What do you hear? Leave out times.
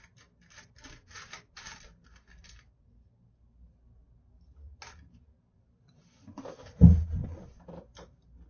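Objects being handled close by: rustling, scraping and clicking in short, irregular bursts.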